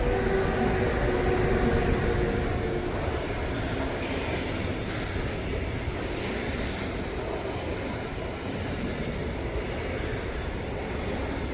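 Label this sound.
freight train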